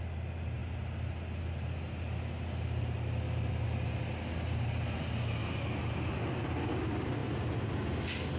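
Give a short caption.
A few sharp knocks.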